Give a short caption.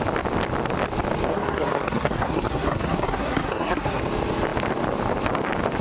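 IŻ two-stroke motorcycles riding in a column on the road, engines running steadily at cruising speed, mixed with wind rush on the microphone.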